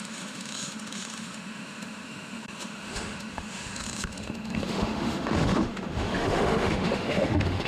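A steady low hum, then from about five seconds in, louder irregular rustling, knocks and splashing as a cutthroat trout is hauled up through the ice-fishing hole and grabbed by hand.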